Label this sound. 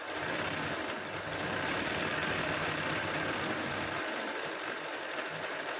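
sewing machine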